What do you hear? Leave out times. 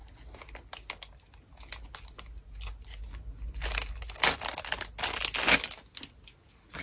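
A small clear plastic wrapper crinkling and rustling while a spool of twine is pulled out and unwound by hand.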